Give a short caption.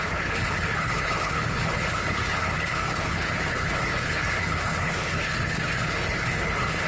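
Ford Bronco engine idling steadily.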